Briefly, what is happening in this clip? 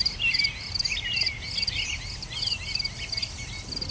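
Outdoor birdsong: many short, high, gliding chirps from small birds over a fast, even, high-pitched pulsing and a steady low rumble.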